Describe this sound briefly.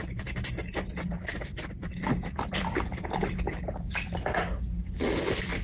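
Close-up mukbang eating sounds: spicy ramen noodles slurped and chewed in irregular bursts, with sharp clicks of a fork against the plastic tub.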